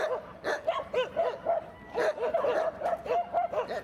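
Dogs barking: short, high, arched barks about two a second, crowding together and overlapping in the second half as more than one dog joins in.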